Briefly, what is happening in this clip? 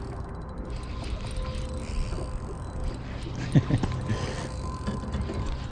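Spinning reel being cranked on a retrieve, its gears whirring and ticking, over steady low wind and water noise.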